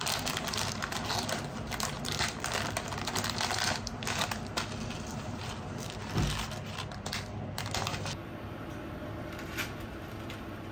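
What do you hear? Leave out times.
Plastic food packaging crinkling and rustling as hands unwrap a packaged tray of fresh noodles, with some tearing.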